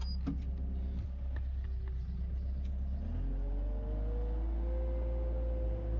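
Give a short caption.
Wheel loader's diesel engine running, heard from the cab.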